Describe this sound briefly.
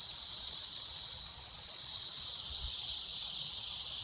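Canebrake rattlesnake rattling its tail: a steady, high-pitched buzz that does not break. It is the warning of an agitated snake.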